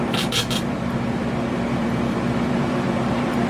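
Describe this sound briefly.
Microwave oven running with a steady hum, with sharp crackling snaps of electrical arcing from a Samsung 850 Evo SSD burning on the turntable.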